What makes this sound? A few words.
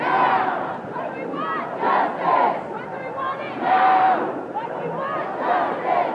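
crowd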